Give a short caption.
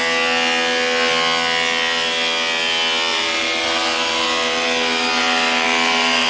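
A 15-inch thickness planer running with a steady motor hum while a walnut board is fed through its cutterhead.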